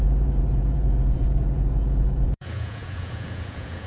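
Steady low rumble of road and engine noise inside a Toyota Fortuner's cabin while driving; about two and a half seconds in, it cuts off abruptly to a quieter steady low hum.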